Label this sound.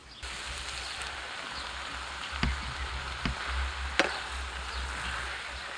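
frying pan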